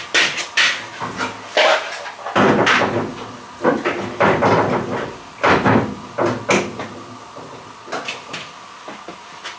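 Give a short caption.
Irregular clicks, taps and knocks of plastic and metal parts being handled as a loop handle and its clamp pieces are fitted onto a pole chainsaw's shaft.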